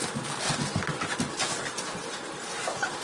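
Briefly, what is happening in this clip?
Labrador puppies moving about in and around a plastic wastebasket on a vinyl floor: scattered scuffs, claw clicks and small knocks against the plastic.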